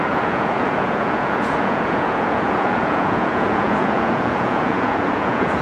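Steady, loud rumble of an elevated subway line and street traffic, with no single event standing out.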